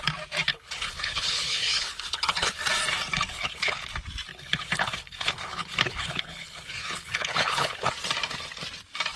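A hand scraping and digging through wet gravel, sand and shell grit under a rock: a dense, uneven crackle of small stones grating and clinking.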